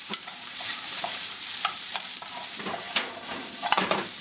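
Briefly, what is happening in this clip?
Sliced onions sizzling steadily in a non-stick frying pan while wooden chopsticks stir them, with frequent small clicks and taps of the chopsticks against the pan.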